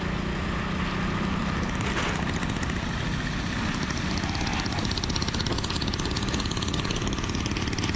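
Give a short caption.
Motorcycle engine running steadily at riding speed, with a heavy low rumble of wind buffeting the microphone on the moving bike.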